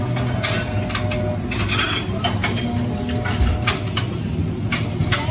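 Café counter clatter: irregular clicks and knocks of cups and barista tools being handled, over a steady low hum of equipment.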